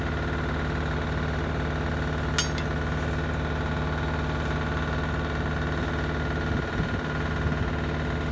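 Engine idling steadily, a low even drone, with a light metallic click about two and a half seconds in and another near the end.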